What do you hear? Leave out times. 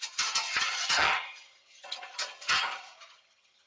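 Cooking pots and utensils being handled.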